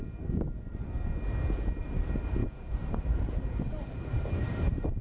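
Autorack freight cars rolling past at close range: a steady low rumble of wheels on rail, with scattered sharp clicks as the wheels pass over the track.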